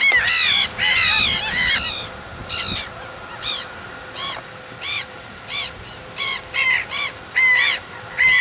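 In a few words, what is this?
swan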